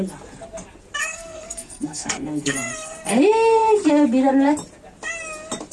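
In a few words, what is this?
cat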